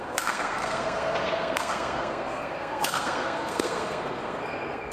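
A badminton rally: a shuttlecock struck back and forth, four sharp hits about a second and a half apart, each ringing briefly in a large hall.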